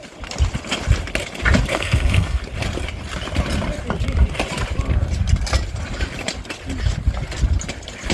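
Irregular metallic clanks and knocks of weapons striking steel plate armor during a full-contact armored melee, several blows a second with no steady rhythm.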